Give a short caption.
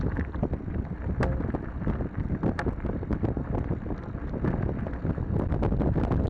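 Wind buffeting the microphone of a bike-mounted camera on a mountain bike's dirt-trail descent, with tyres rolling on the dirt and many sharp knocks and rattles as the bike goes over bumps.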